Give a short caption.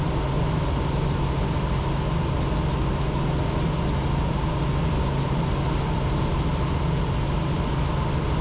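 Helicopter in flight: engine and rotor noise as a loud, steady drone, with a constant low hum and a higher held tone.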